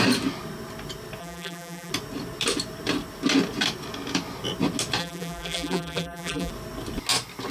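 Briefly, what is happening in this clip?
Hard 3D-printed plastic parts being handled and fitted together.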